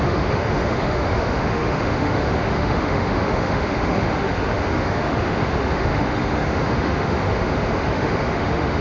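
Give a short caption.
River water rushing steadily, an even unbroken hiss that neither rises nor falls.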